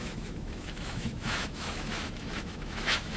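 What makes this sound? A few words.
fabric rustling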